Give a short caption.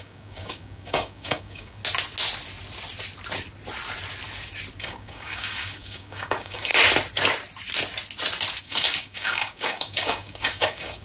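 Slime being squished, stretched and folded by hand.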